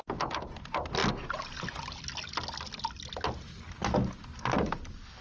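Fishing gear being handled in the cockpit of a plastic kayak: a scattered run of sharp clicks and hollow knocks against the hull, the loudest about a second in and twice more near the end, over light water trickle.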